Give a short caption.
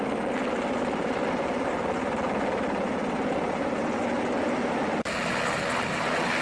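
A Coast Guard MH-60 Jayhawk helicopter flying close by, its rotors and engines loud and steady.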